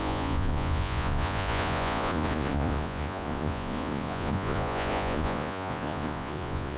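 Wind buffeting the microphone over water sloshing and splashing around a small boat on the river, with faint low tones coming and going underneath.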